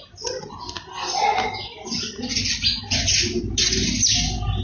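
Stranded wire being twisted by hand into a joint: a run of short rustling, scraping strokes in the second half, the loudest just after four seconds. Birds chirp in the background.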